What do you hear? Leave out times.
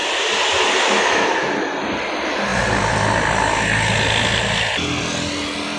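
Road traffic: motorcycle and car engines and tyre noise, swelling and fading as vehicles pass.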